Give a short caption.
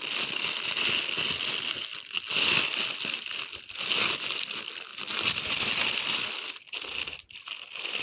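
Clear plastic bag crinkling continuously as hands handle and pull it open.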